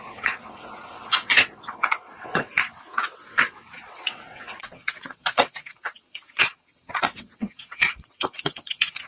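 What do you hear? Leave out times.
Diamond-painting pen picking up round resin drills and pressing them onto the sticky canvas.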